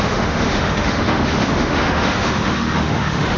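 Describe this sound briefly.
RiMO racing kart's engine running hard through a lap, with the drone of karts around it and wind over the microphone.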